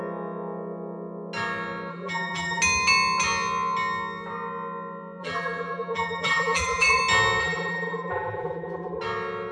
Carillon de l'abbatiale de St-Amand-les-Eaux - Abbatiale de St-Amand-les-Eaux
Abbatiale de St-Amand-les-Eaux
Carillon "The Final Countdown"
Maître carillonneur : Charles Dairay
Hauts-de-France, France métropolitaine, France